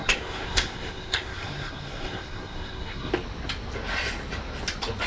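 Scattered, irregular light clicks and taps of people eating a meal by hand from plates and dishes, over a steady low rumble.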